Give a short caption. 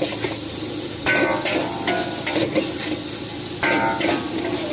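Metal spatula scraping and knocking against a large steel wok while stir-frying egg fried rice, over a steady sizzle.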